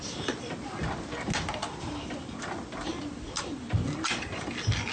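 A few scattered faint clicks and taps over a quiet room hum: a small plastic food cup being opened and handled, with a metal spoon.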